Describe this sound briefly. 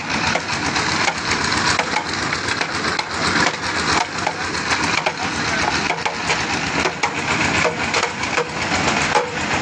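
Engine-driven winch at a well being dug, running steadily while it hoists a load on its cable.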